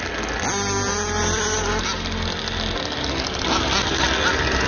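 Radio-controlled drag car's motor running: its pitch rises about a second in, then holds steady for a second or so.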